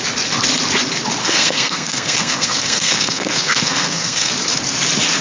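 Dogs moving about in snow-dusted dead leaves: irregular rustling and crunching underfoot, with one sharper click about three and a half seconds in.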